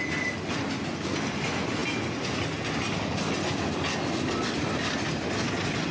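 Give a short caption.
Empty freight train of stake-post log flatcars rolling past close by: a steady rumble of steel wheels with a continual clickety-clack over the rail joints.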